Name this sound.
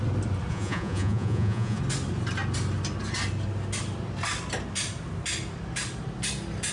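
engine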